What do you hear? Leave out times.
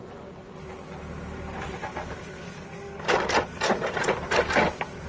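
Case 695 backhoe loader's diesel engine running while its hydraulic mowing bucket works in a weedy ditch.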